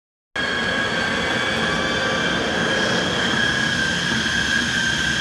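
Czech Railways class 380 (Škoda 109E) electric locomotive rolling slowly past, starting suddenly about half a second in: a steady high-pitched whine with a second, higher tone above it, over a low rumble.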